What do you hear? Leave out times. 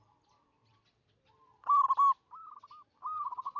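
Zebra dove (perkutut) singing: about a dozen loud cooing phrases, with quieter rapid trilling notes running between them.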